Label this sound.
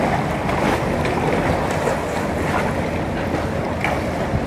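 wind and water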